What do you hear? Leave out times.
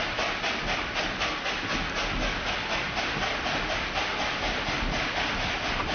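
Narrow-gauge steam train running at steady speed, heard from an open-sided passenger car.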